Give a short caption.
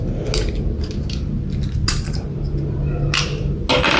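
Hard plastic toy parts of a Transformers Astrotrain figure's weapon accessories being handled and snapped together: a series of separate sharp clicks and clacks.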